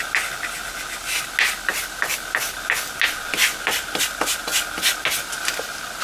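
Foam brush dabbing acrylic paint onto a vinyl stencil over a wooden round: a run of sharp, irregular taps, one to three a second.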